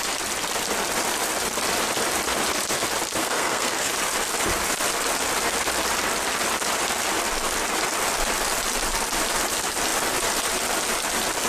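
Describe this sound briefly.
Heavy downpour falling on a city street: a steady hiss with a dense patter of drops and scattered sharper drop hits.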